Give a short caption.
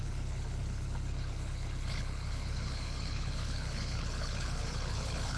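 All-terrain vehicle's engine running steadily, heard from inside its cab as it drives slowly over rough grass.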